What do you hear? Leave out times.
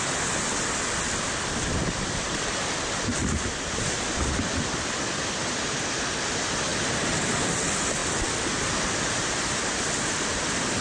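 Whitewater rapids rushing, heard close to the water surface, a steady loud roar of river water over rocks. Irregular low thumps of buffeting on the microphone come and go throughout.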